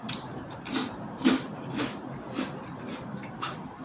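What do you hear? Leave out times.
A person eating with chopsticks: quiet chewing with a string of irregular light clicks and taps as food is picked from the plate.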